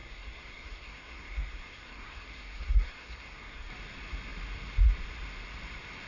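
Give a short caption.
Steady hiss of a rushing mountain stream, overlaid by irregular low thuds from a body-worn action camera jostling as its wearer clambers down rock.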